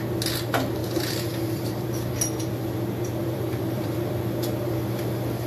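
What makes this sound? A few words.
wrench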